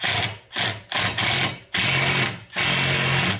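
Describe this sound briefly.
Cordless impact wrench driving the forcing screw of a two-jaw gear puller to pull a wood chipper's cutting wheel off its shaft: several short trigger bursts.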